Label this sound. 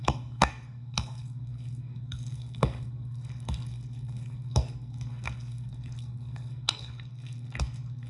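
fork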